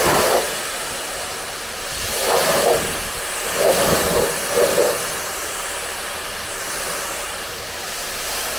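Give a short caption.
High-pressure washer jet hissing as it rinses snow foam off a car.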